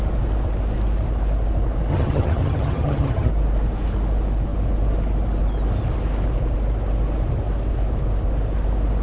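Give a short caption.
Boat engine running under water splash and hiss.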